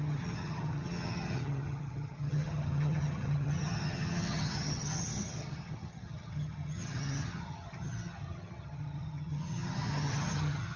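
Ford F-450 diesel pickup's engine revving up and down repeatedly as the truck crawls over rocks, with a high whine rising along with the revs about four and ten seconds in.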